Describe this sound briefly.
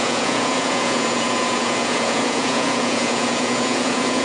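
Haas VF2TR five-axis CNC machining center running a cut with coolant spraying inside its enclosure: a steady hiss with a low hum and a faint high whine underneath.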